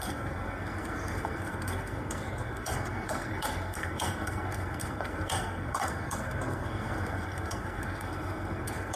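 A metal utensil beating a raw egg mixture in a bowl, clicking against the bowl's side in an irregular run of taps; the sharpest click falls about five seconds in.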